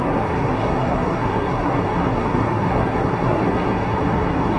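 Steady hiss of street ambience, then a woman's sobbing gasps several times near the end.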